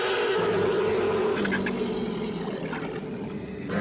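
A long, drawn-out creature roar from a film soundtrack. It rises into a held, rough pitched call, joined by a deeper layer partway through, and fades toward the end.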